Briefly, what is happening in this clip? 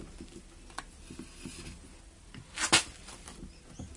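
Clicks and knocks of hard 3D-printed plastic parts being fitted together by hand on an arbor press.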